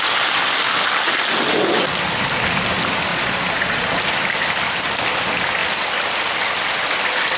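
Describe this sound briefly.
Steady rain falling on wet ground and puddles, a continuous hiss of drops.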